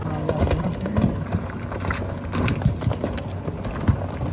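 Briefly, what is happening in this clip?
Footsteps crunching and clattering over loose landslide rock and gravel, in irregular knocks and clicks, over a steady low hum.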